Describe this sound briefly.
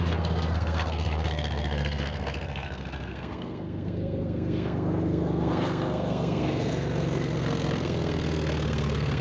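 Radial-engine WWII naval warplanes making loud low passes one after another: a steady propeller-engine drone that swells and falls in pitch as each aircraft goes by.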